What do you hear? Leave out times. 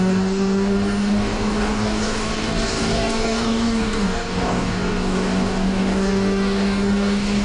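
Mazda MX-5 race car engine running hard on track. Its pitch climbs steadily through each gear.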